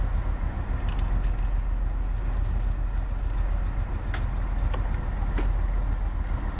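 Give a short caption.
Steady low rumble of the car ferry Strynboen's engine running under way in rough water, with scattered faint clicks.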